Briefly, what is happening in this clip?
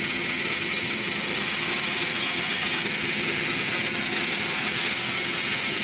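Laser rust-cleaner ablating rust from a rusted steel saw blade: a steady high hiss over a constant low hum.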